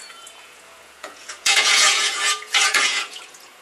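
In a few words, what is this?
ladle stirring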